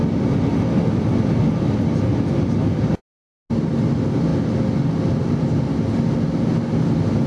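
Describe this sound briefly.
Steady cabin noise of an Airbus airliner climbing after takeoff: jet engine drone and rushing air with a low hum.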